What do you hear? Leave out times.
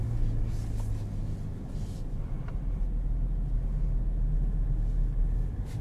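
The Silverado's 3.0-litre Duramax inline-six turbo diesel runs at low speed, heard from inside the cab as a steady low hum that shifts a little with load.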